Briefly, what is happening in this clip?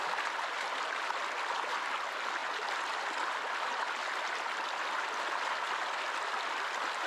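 Small mountain stream rushing and splashing over rocks, a steady, unbroken sound of water.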